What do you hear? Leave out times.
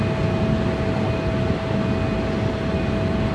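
Steady railway-station ambient noise with a faint steady whine running through it, and no train close by.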